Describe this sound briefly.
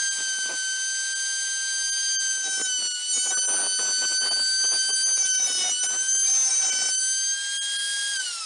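A small high-speed router mounted under a table runs with a high whine, its pitch dipping a little under load as a chipboard workpiece is fed into the bit in several passes that add a rough rasping cutting noise.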